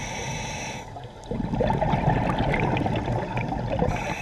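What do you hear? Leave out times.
A scuba diver breathing through a regulator underwater: a hissing inhale through the demand valve.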